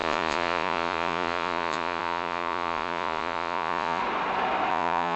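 BMW 335i's N54 twin-turbo engine, heard from inside the cabin, running off throttle while the car slows through a corner at track speed, under steady tyre and wind noise. A steady engine tone comes in near the end.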